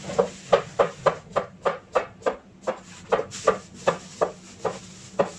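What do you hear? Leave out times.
Chinese cleaver slicing a cucumber on a bamboo cutting board.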